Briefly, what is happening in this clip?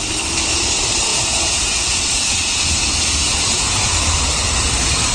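Battery-powered TOMY Plarail toy trains running on plastic track: a steady high whirring hiss of small motors, gears and wheels, with a faint low rumble that comes and goes.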